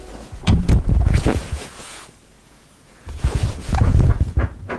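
Handling noise close to the microphone: dull bumps and fabric rubbing as the camera is moved over the quilted mattress topper. It comes in two loud bursts, about a second in and around four seconds in, with a short quiet spell between.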